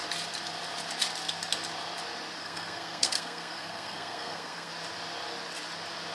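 Scattered light clicks and taps of a spoon spreading melted chocolate over crisp biscuits in a lined tin, with the plastic lining rustling, over a steady low hum.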